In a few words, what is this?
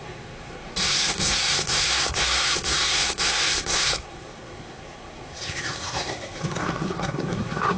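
spray paint, pen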